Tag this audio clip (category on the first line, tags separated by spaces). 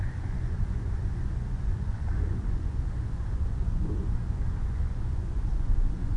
Soundscapes > Nature
meadow phenological-recording raspberry-pi soundscape